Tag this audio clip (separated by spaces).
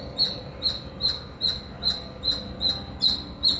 Bengaluru chirping squirrel